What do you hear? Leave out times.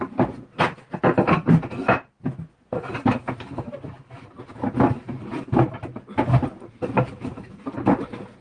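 Wooden slats and dowels of a clothes drying rack knocking and clacking together in irregular taps, with wood rubbing on wood as the slats are fed onto the dowels and slid up.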